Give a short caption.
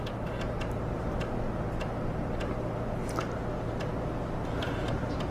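A running computer's steady whir and hum, with faint irregular ticks from the 3.5-inch floppy drive as it reads the source files off the install disk.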